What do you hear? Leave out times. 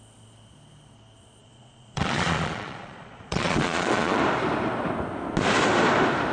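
Aerial fireworks bursting in the sky.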